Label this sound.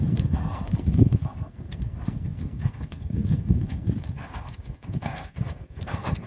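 horse hooves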